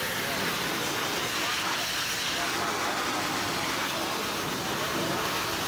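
High-pressure water spray from a hand-held pressure-washer lance, a steady hiss as the jet hits wet asphalt.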